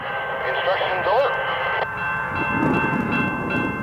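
Railway grade crossing warning bell ringing, struck over and over about twice a second, signalling an approaching train.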